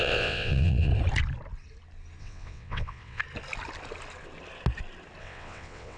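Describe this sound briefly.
Remora Solo rotary hull-cleaning brush running against a boat hull, heard underwater.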